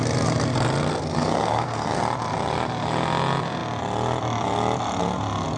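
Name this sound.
lawn mower engine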